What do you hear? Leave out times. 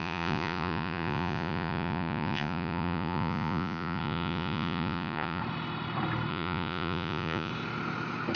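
JCB 3DX backhoe loader's diesel engine running steadily as the backhoe digs.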